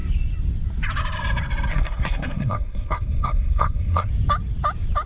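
Wild turkey gobbling once, a rattling call lasting about a second and a half, followed by a run of about nine short, evenly spaced yelping notes, roughly three a second. A steady low rumble runs underneath.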